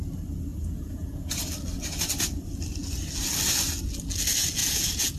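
Irregular crackling, rustling noise over a steady low rumble, starting about a second in and coming in uneven clusters.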